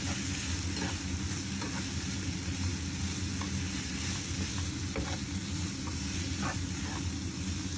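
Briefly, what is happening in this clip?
Beef chunks with onion and chilies sizzling in a hot oiled pan, with a steady hiss. A spatula stirs them, clicking and scraping against the pan now and then.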